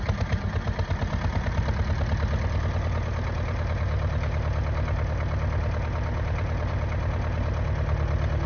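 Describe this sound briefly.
Ursus 335 tractor's diesel engine running steadily at low revs, near idle, with an even pulsing beat.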